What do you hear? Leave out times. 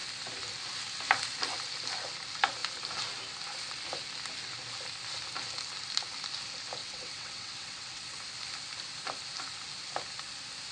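Chopped asparagus and onion sizzling steadily in butter in a frying pan, with irregular clicks and scrapes now and then as a wooden spoon stirs them against the pan.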